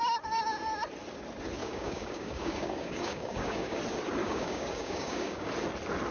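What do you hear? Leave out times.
Snow tube sliding fast down a packed-snow tubing run.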